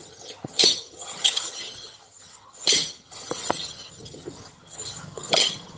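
Hands rubbing and squeezing a crumbly gram-flour, spice and oil mix in a stainless steel bowl, a soft rustle broken by about five sharp clinks of the hand knocking against the metal bowl.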